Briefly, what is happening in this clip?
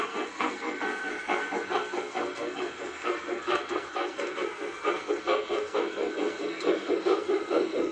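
Lionel Challenger O-gauge model steam locomotive running along the track.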